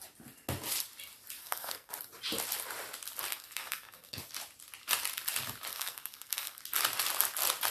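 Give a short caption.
Crinkling and rustling of a diamond painting canvas and its plastic cover sheet being handled.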